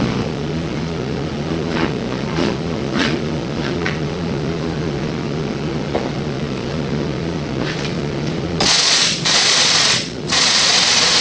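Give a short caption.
Steady electrical hum of shop machinery, with scattered clanks and knocks of metal parts being handled.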